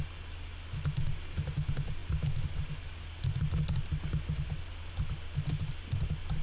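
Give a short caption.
Typing on a computer keyboard: quick runs of keystrokes in bursts with short pauses, each keypress a click with a dull low thud.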